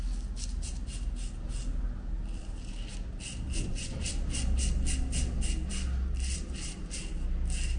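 Rapid rasping scrapes of an all-aluminium safety razor cutting through lathered beard stubble, about three short strokes a second.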